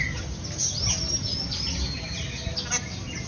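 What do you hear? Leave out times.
Many birds in an aviary calling at once: a dense mix of short chirps, whistles and squawks, some rising and falling, with no pause, over a steady low rumble.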